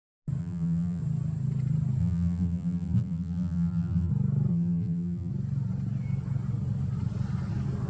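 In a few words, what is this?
engine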